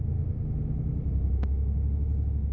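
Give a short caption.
VDL Bova Futura coach under way, heard from inside the passenger cabin: a steady low engine drone with road rumble. The engine note shifts in pitch several times after the midpoint as the engine speed changes.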